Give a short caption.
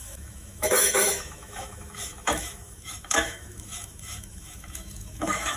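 Wooden spatula stirring poha (flattened rice) in a nonstick pan, scraping and knocking against the pan.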